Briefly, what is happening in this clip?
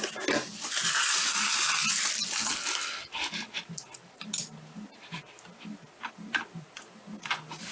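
Trading card boxes and wrappers being handled and opened: scattered light clicks and taps.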